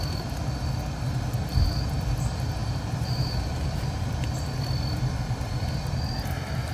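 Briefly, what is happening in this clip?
Outdoor ambience.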